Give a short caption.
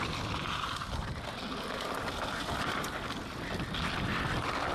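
Scott Scale 970 hardtail mountain bike rolling down a dirt trail: tyres on dirt and irregular knocks and rattles over bumps, with wind on the microphone.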